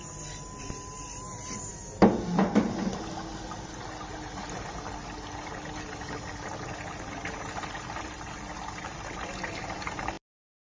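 Small portable submersible pump being tested in a scoop of water. About two and a half seconds in there is a loud sudden splash, and then steady splashing and churning as the pump circulates the water, with a faint motor hum under it. The sound cuts off abruptly near the end.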